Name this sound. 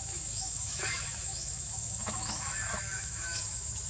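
insects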